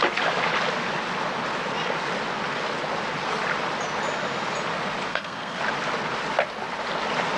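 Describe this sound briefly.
Shallow rocky stream running steadily.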